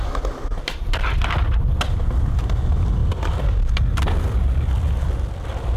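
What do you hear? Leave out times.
Skateboard rolling over rough asphalt with a steady rumble, broken several times by sharp clacks of the board hitting the ground.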